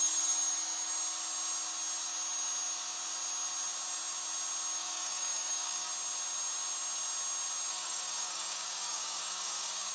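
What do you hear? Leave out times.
Home-built CNC router running steadily with a steady motor whine as it engraves wood with a 2 mm three-flute cutter.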